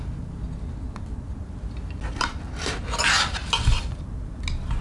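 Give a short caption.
Metal tongs clinking and scraping on a metal baking sheet as roasted spaghetti squash halves are flipped, with a fork scraping at the squash.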